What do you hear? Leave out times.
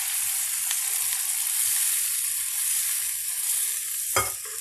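Onion, tomato and spice masala sizzling loudly in hot oil in a pan as boiled chickpeas and their cooking water are added and stirred in.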